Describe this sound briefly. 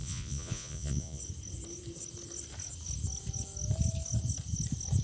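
Crickets chirping in a steady, evenly pulsed high trill, under louder low rustling and knocks of handling noise as the phone is held close among the grass.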